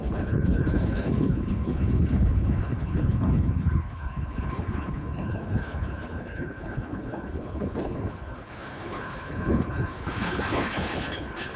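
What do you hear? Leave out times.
Loaded covered hopper cars of a Union Pacific freight train rolling slowly past, with a low rumble and uneven clicking of wheels over the rail.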